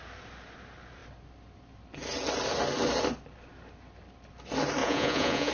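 Two slurps of kalguksu noodle soup cooked in octopus broth, each lasting about a second, the second following a second or so after the first.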